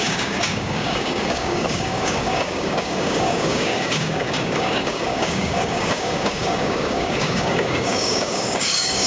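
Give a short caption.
Freight train container flatcars rolling past at close range, wheels clattering over the rail joints and squealing on the curve.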